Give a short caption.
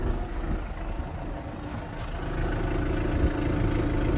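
Kubota U55-4 mini excavator's diesel engine idling steadily.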